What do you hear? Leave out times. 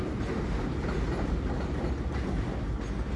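R46 subway train pulling out of an elevated station.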